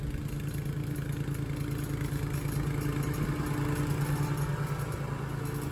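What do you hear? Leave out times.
Toro TimeMaster walk-behind lawn mower's engine running steadily while mowing. It grows a little louder.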